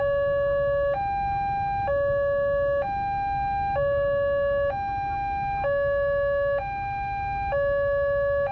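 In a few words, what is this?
crossing alarm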